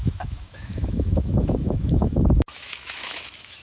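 Outdoor noise, a heavy low rumble with many short rustles and knocks, that cuts off abruptly about two and a half seconds in, leaving a much quieter open-air background.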